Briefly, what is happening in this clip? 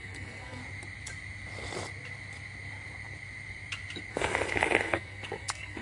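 Eating sounds of balut eggs being peeled and eaten: small clicks and crackles of eggshell.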